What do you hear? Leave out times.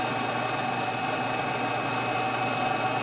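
Small shop dust collector's blower running steadily, a high whine over a low hum, sucking sawdust off the floor through 4-inch flexible hoses.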